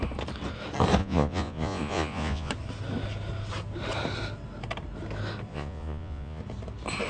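Hard plastic interior trim panel of a Jeep Grand Cherokee SRT being worked loose by hand, with scattered clicks, knocks and plastic scraping as it is pried against its retaining clips.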